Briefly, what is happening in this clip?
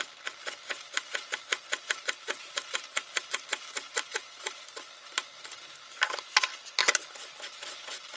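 Small Wenger pocket-knife blade slicing a raw carrot into thin strips on a plastic cutting board.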